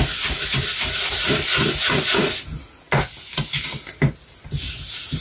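Sponge-tipped ink blending brush rubbing on cardstock in quick, repeated strokes for about two and a half seconds. Then comes a sharp click and a few lighter taps as the brush is dabbed in the ink pad's plastic case.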